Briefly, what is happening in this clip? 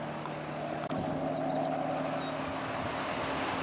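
A steady mechanical hum of an engine or motor running.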